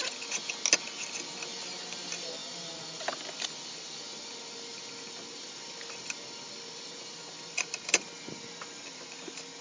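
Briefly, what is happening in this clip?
Handling noise of small measuring and marking tools on a steel-topped bench: scattered clicks and taps as calipers and a pencil are picked up and set down, with short squeaky scrapes as a plastic stencil and pencil slide over the knife blade.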